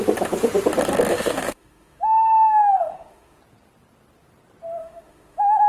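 Hens clucking, cut off abruptly about one and a half seconds in; then an owl hooting: a long hoot that falls at its end, a pause, a brief note, and another long, wavering hoot.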